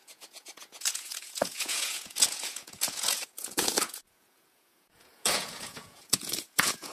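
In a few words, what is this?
knife chopping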